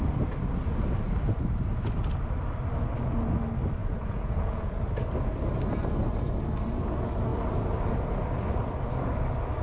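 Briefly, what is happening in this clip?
Steady wind rush buffeting the microphone of a GoPro camera on a moving bicycle, heaviest in the low end.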